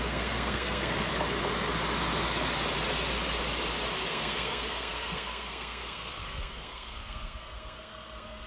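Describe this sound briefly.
A passenger train's carriages rolling past on the rails with a broad rushing noise.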